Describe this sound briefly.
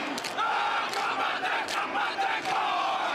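The New Zealand All Blacks performing the haka, a chant shouted together by the team, over the noise of a large stadium crowd.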